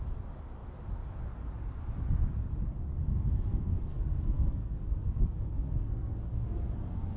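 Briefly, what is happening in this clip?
Motor traffic passing on a city road, with low wind rumble on the microphone of a moving bicycle.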